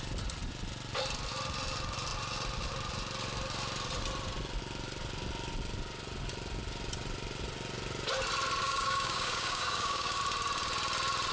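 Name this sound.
cultivator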